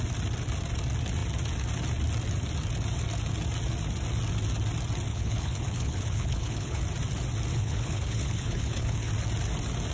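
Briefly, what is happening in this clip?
Steady low rumble of a vehicle driving along a highway, heard from inside: engine and road noise with no sudden sounds.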